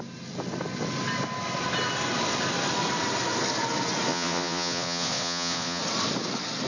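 Two BNSF diesel locomotives passing close at speed, their engines loud with a thin whine that falls slightly as they go by, then double-stack container cars rolling past with the hiss and clickety-clack of steel wheels on the rails.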